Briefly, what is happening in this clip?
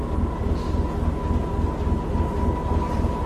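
Film score.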